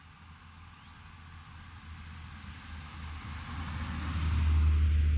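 A road vehicle passing on the nearby road: tyre and engine noise swell steadily, peak about four and a half seconds in and begin to fade, with a heavy low rumble.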